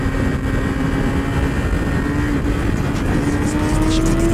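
Yamaha YZF-R6's inline-four engine running at motorway speed, its pitch climbing slowly and steadily as the bike gently accelerates, under strong wind rush on the helmet-camera microphone.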